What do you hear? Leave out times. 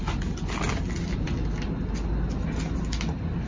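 Paper envelope being handled and opened.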